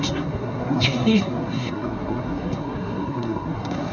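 Steady road and engine noise inside the cabin of a moving vehicle, with a brief voice sound about a second in.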